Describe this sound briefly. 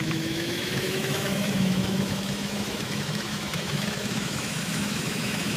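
N-scale model trains running on a layout.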